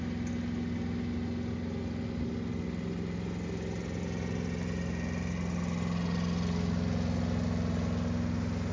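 Kubota ride-on mower's engine running steadily as the mower drives around, growing louder about six seconds in as it comes close, then easing slightly near the end.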